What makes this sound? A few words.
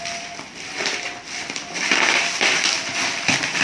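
bubble wrap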